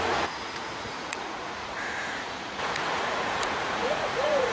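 Steady running hum of an Alstom X72500 diesel railcar, cut off abruptly half a second in, leaving quiet outdoor ambience with a few faint clicks. Near the end a bird gives a run of short hooting notes, about three a second.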